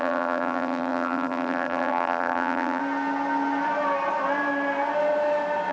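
Islamic call to prayer (adhan) chanted over mosque loudspeakers: long held, slightly wavering notes, with more than one voice sounding at once at different pitches.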